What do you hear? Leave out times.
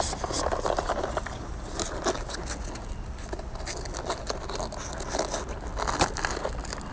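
Hook-and-loop (Velcro) straps of a bicycle phone holder bag being pulled and pressed shut, with scattered short rips and the rustle and taps of the bag being handled.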